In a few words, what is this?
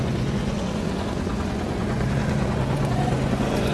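engine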